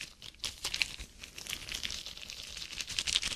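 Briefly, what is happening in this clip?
Rubber gloves rubbed and flexed close to a binaural microphone.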